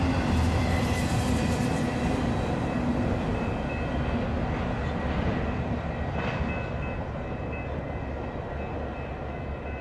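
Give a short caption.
Double-stack container freight cars rolling past close by, a continuous rumble of wheels on rail.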